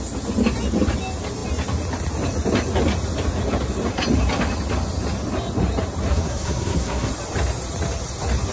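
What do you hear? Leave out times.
Narrow-gauge steam locomotive 'Sea Lion' hissing steam as it hauls the train slowly away, with the rumble and scattered clicks of the carriage wheels on the track.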